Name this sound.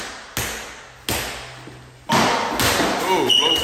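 basketball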